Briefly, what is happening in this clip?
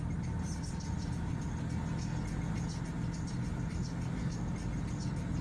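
A car's engine and tyre noise, heard steadily from inside the cabin while driving.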